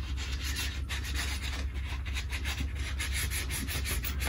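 Rag rubbing over the steel face of a small jeweller's anvil, polishing it in quick back-and-forth strokes.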